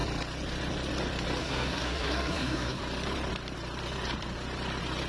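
Vehicle engine running steadily while crawling slowly along a rough, slippery dirt road: a constant low hum with noise over it, dipping briefly about three and a half seconds in.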